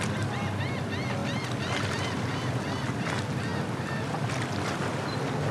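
Twin 250 hp outboard motors running at low speed with a steady low hum, while a bird gives several quick series of short, arched chirps about a half to three and a half seconds in.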